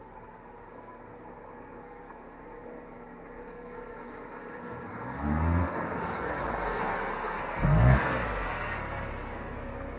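A 1999 Subaru Forester's flat-four engine growing louder as the car drives up and past on a muddy dirt trail, revved briefly twice, about five and a half and eight seconds in. Tyre noise on the wet ground swells as it passes close.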